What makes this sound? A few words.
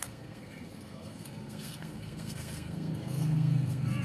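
scissors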